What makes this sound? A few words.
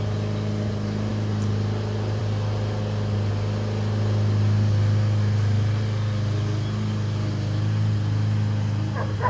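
dog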